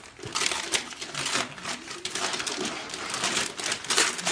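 Gift wrapping paper crinkling and tearing as it is pulled off a present by hand, in irregular rustles and rips, loudest around a second in and again near the end.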